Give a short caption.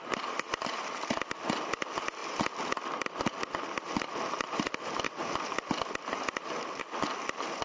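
Professional firework display heard from the firing site.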